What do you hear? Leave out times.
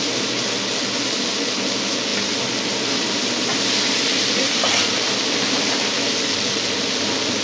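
Steady sizzling of oyster blade steak cooking on a hot griddle, over a steady low hum, with one brief click late on.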